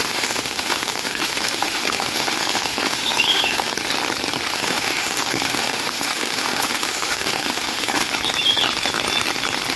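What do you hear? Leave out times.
Steady rain falling on a wet street and pavement, with many small raindrop taps scattered through it.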